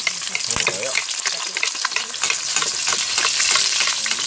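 Eggs frying in hot oil in a frying pan, sizzling steadily with fine crackling pops, while a spatula moves and scrapes in the pan. There is a single knock just under a second in.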